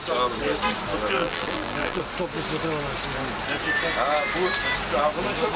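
Men's voices talking indistinctly over a steady low rumble of street traffic.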